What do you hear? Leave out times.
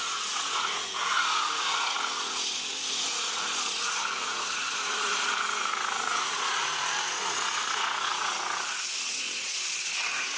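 Corded handheld electric disc sander running steadily, its pad grinding against peeling pool plaster to sand it down before patching.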